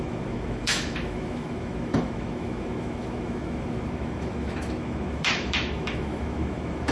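Metal clinks and clicks from an All-American pressure canner's cast aluminium lid and wing-nut clamps being shifted and set by hand while the lid is evened out, about six sharp taps spread over the seconds, the loudest a quick pair near the middle, over a steady low hum.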